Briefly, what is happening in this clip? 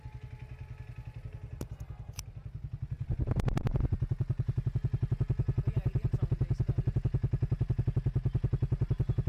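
Triumph Speed T4's 398 cc single-cylinder engine idling in neutral, just started, an even exhaust beat.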